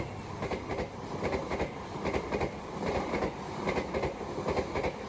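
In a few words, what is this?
train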